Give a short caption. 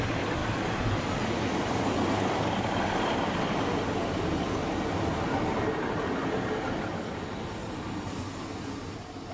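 Diesel multiple unit passenger train approaching, passing close by and running away.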